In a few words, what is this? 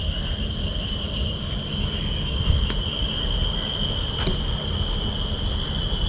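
insects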